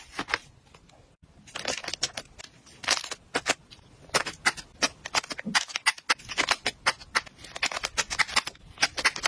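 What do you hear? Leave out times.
Clear plastic bags crinkling and small dry hamster treats clicking and rattling against plastic as they are handled and packed into bags and containers, a dense run of small clicks and rustles with brief pauses.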